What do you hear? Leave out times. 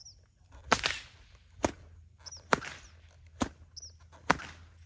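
A whip popped sharply around a horse.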